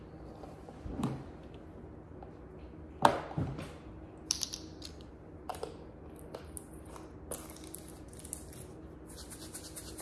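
A small plastic bottle of smelling salts being handled on a tabletop: scattered clicks and knocks as its cap comes off and is set down, the sharpest about three seconds in. Near the end comes a quick, light rattle as the bottle is shaken.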